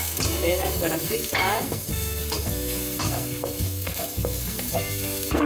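Chopped shallots and garlic sizzling in hot oil in a wok while a wooden spatula scrapes and knocks around the pan, with squeaky scrapes along the way. A louder scrape comes about five and a half seconds in as more vegetables are pushed into the wok.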